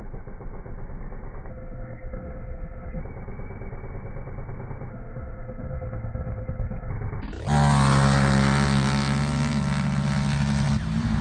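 ATV engine held at high revs, muffled, while its rear tyres spin on grass. About seven and a half seconds in, a much louder engine note starts suddenly and climbs as a quad revs hard.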